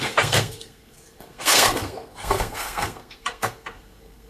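Mostly near silence, with a few soft shuffles and rustles and two light knocks as a person steps into place on a wooden shed floor.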